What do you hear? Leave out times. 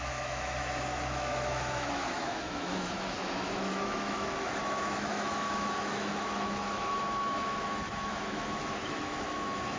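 Diesel train's engine running steadily with a low hum.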